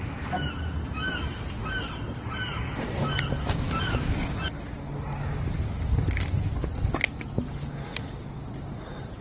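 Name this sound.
bird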